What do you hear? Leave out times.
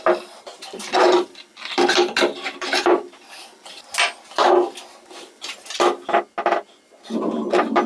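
A homemade plywood jig scraping and shaving plastic as it is worked around the rim of an orange plastic pipe.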